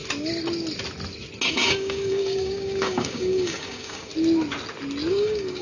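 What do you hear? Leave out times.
Metal spatula knocking and scraping against a steel wok of fried rice.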